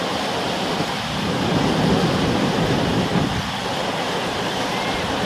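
Tidal rapids rushing steadily as a large standing wave breaks into churning whitewater. The sound swells a little about one and a half seconds in and eases back about three and a half seconds in.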